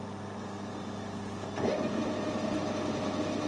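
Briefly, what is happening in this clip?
Metal lathe running with its turning tool taking a facing cut across a spinning metal blank.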